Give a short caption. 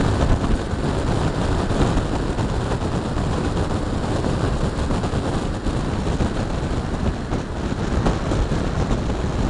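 Steady rush of wind and road noise on a bumper-mounted camera's microphone as a 1988 BMW 325is is driven at speed on a race track, the low rumble strongest and no engine note standing out.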